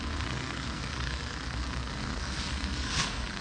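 Steady low mechanical hum with a faint even hiss, with one brief soft hiss about three seconds in.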